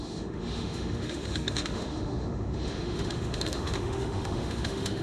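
Spinning reel being cranked to bring in a hooked fish, with faint clicks over a low steady rumble.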